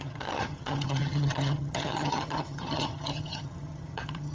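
Plastic model-kit parts trees (light bar sprues) being picked up and handled, with a string of irregular light clicks and rattles as the plastic pieces knock together.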